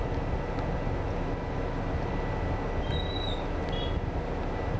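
Motorcycle engine running as it rides slowly, mixed with a dense, steady rumble of wind and road noise on the microphone.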